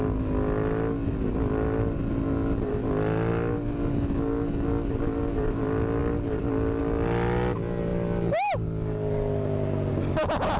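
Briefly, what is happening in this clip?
Yamaha MT-07's parallel-twin engine through an M4 exhaust, running at a steady cruise under way with wind noise. The pitch swells slightly now and then.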